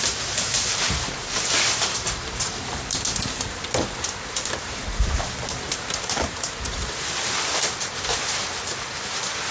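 Someone moving about and handling clothing, with rustling, scattered clicks and knocks, a sharp knock about three and a half seconds in and a dull thump shortly after.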